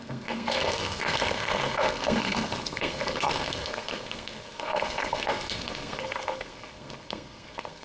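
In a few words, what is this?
frying pan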